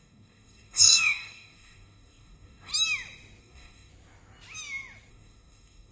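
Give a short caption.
Wet newborn kitten crying.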